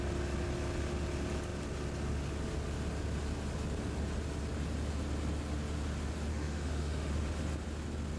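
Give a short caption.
Motorboat engine running steadily at speed.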